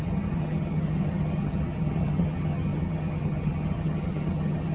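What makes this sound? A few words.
machine hum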